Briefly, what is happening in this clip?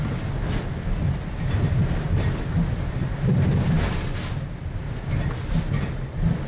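Cabin noise of a moving city bus: a low engine and road rumble with the body and fittings rattling and clattering over the road surface.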